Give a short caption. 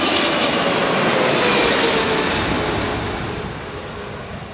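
Two jet airliners passing one after the other. First an Airbus A320-family twin-jet climbing out after takeoff.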